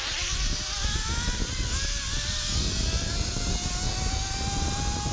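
Zip line trolley pulleys running along the steel cable: a whine that climbs steadily in pitch as the rider picks up speed, over heavy wind rumble on the microphone.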